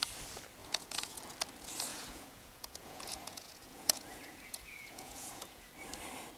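Hands pulling and tying a cord around a tree trunk: rustling handling noise with scattered sharp ticks, one louder tick about halfway through, and a couple of short high squeaks.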